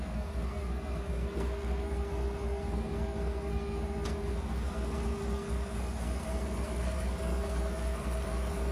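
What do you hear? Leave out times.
Supercharged V8 in a custom 1968 Chevrolet C10 pickup idling steadily, with a low even pulse and a steady whine over it.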